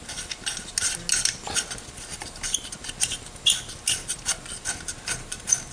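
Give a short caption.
Metal muffler of a two-stroke trimmer engine being fitted back onto the cylinder by hand: scattered light metallic clicks, taps and rubbing.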